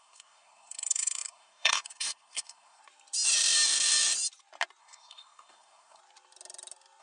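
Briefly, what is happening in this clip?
Power drill run in three short, loud bursts while a timber batten is fixed to the wall, with small clicks and taps of handling between the bursts.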